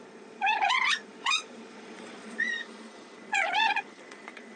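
A toddler's high-pitched voice: short squeals and babbled syllables, about five brief calls with bending pitch.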